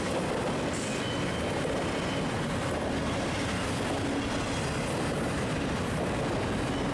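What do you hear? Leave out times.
CN intermodal double-stack freight train's loaded well cars rolling past close by: a steady, loud rolling noise of steel wheels on rail.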